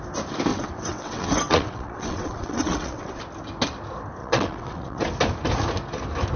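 Telescopic aluminium ladder being handled and shifted against a wall: a string of irregular metallic clicks and knocks over a low rumble.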